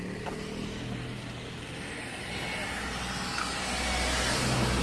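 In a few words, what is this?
vehicle engine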